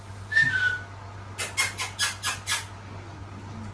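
African grey parrot giving a brief falling whistle, then a rapid run of six sharp clicks, about five a second.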